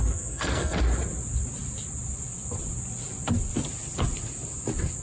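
Insects chirring steadily at a high pitch, with a few dull knocks and thumps from a person handling the vinyl porch railing and stepping on the porch deck. The loudest knock comes about half a second in, and lighter ones follow near the end.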